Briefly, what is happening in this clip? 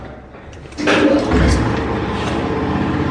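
The collapsible iron scissor gate of an old cage lift clatters shut.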